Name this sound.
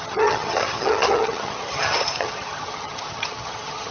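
dog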